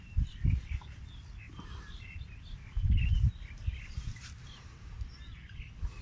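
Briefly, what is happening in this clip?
Small birds chirping and twittering on and off, with a few short, low, muffled thumps on the microphone.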